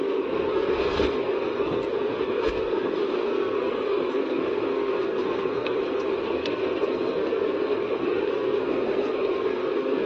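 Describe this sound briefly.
A steady machine hum throughout, with soft squelching and a few faint clicks as a thin gram-flour-and-curd kadhi batter is mixed by hand in a steel bowl.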